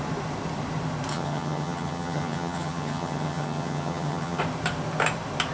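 Steady hum of laboratory ventilation, with a few short clicks near the end as glass test tubes and a pipette are handled in a plastic test-tube rack.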